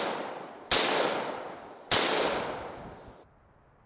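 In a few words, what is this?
rifle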